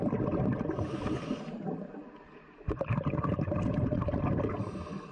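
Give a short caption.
A diver breathing through a scuba regulator underwater: a short hiss on each inhale.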